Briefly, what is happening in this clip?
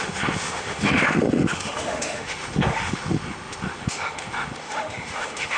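Two dogs play-fighting on grass.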